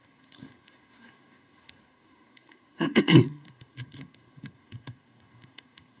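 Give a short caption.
Lock pick and tension wrench working the pins of an EVVA five-pin euro cylinder: many small, irregular metallic clicks and scrapes.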